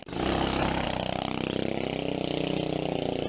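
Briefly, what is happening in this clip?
Predator 212cc single-cylinder four-stroke engine on a dirt bike running at steady high revs.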